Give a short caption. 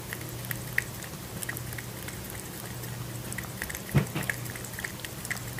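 American Shorthair cat lapping water from a ceramic bowl: faint, quick irregular lapping ticks over a low steady hum.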